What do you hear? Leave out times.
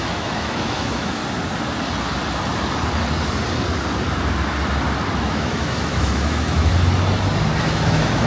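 Road traffic on a wet city street.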